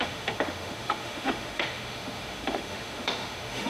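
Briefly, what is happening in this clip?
Steel tire spoons clicking and tapping against a scooter's metal wheel rim as they pry the tire bead up over the rim edge, working around the wheel by hand.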